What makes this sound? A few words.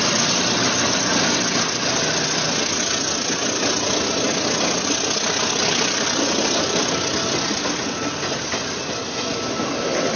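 commuter train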